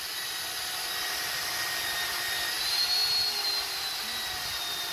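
Corded electric chainsaw running as it cuts up a fallen tree trunk: a steady high whine that climbs and gets louder briefly about three seconds in.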